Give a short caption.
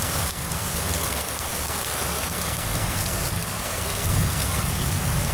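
Steady rain falling on a wet road.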